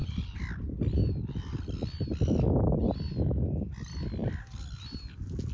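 A flock of gulls calling, with many short harsh cries overlapping in quick succession, over a steady low rumble.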